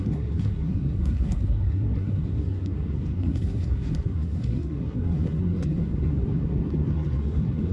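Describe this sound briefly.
Cabin sound of a Boeing 737-700 taxiing after landing: a steady low rumble from its CFM56 engines near idle, with a faint engine hum that shifts slightly in pitch.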